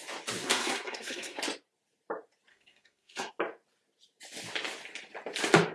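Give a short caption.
Hands rummaging through the packaging in a subscription box, rustling and knocking in a series of short bursts as items are moved and lifted out.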